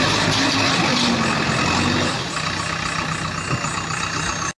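JCB 3DX backhoe loader's diesel engine running steadily, easing a little in level about halfway through; the sound cuts off suddenly near the end.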